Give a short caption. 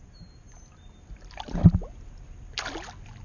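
A largemouth bass dropped back into a pond.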